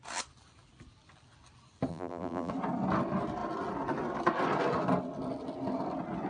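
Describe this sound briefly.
Tomy Break Dancer spinning-top toy.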